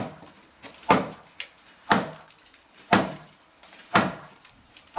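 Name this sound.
hammering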